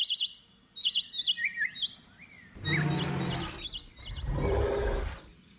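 Birds chirping in quick warbling phrases for about three seconds, then two long snores, one after the other.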